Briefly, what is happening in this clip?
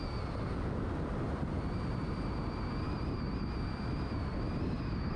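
Car driving, a steady low rumble of road and engine noise.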